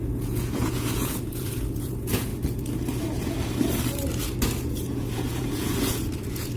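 Tissue paper crinkling and rustling in irregular bursts as the paper stuffing is handled and pulled out of a new handbag, with a couple of sharp clicks.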